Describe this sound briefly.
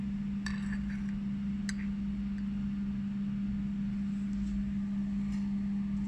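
A steady low hum, one even tone that does not change.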